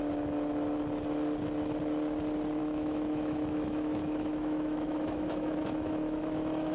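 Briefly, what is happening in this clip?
Honda club race car's four-cylinder engine heard from inside the cockpit, running hard at steady high revs.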